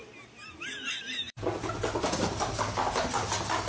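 A corgi whining in faint rising-and-falling whimpers. About one and a half seconds in, a sudden cut brings a louder, dense crackling and clattering noise over a steady low hum.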